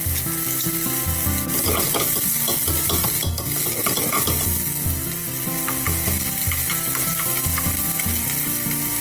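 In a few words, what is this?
frying pan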